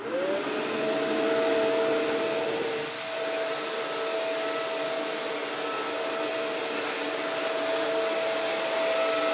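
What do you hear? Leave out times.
Shark Rotator NV752 upright vacuum cleaner switched on in its hard-floor mode.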